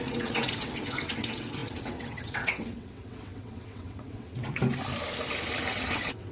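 Water from a sink tap running into a saucepan of red lentils as they are rinsed. The flow stops about two and a half seconds in, runs again about two seconds later, and cuts off suddenly near the end.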